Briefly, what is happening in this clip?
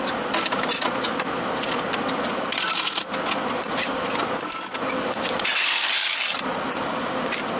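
Small steel parts clinking and rattling against a square steel tube as a quick-release bar clamp is worked and chain sprockets on bolts are handled, with many sharp ticks over a steady hum.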